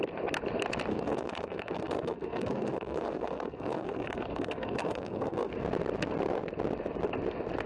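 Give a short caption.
Wind rushing over the microphone outdoors, with a dense, irregular scatter of sharp clicks and crackles.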